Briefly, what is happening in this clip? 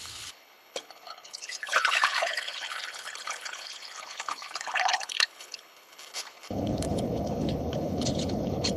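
Camp cooking: a metal spoon scraping and clinking in a lightweight aluminium cooking pot, in several bursts.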